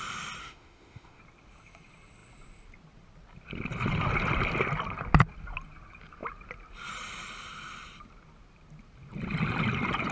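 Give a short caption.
Scuba diver breathing through a regulator, heard underwater.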